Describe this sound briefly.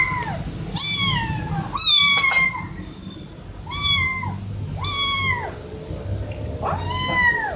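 Kittens meowing over and over.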